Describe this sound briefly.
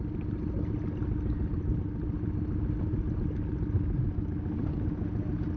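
Small Suzuki outboard motor on an inflatable dinghy running steadily under way, a continuous mid-pitched drone.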